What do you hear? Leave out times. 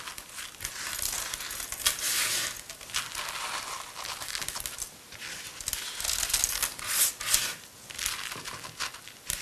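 Irregular rustling and crinkling in short bursts as hands press and pat candy sequins onto the sides of a fondant-covered cake.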